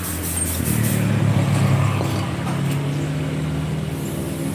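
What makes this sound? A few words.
engine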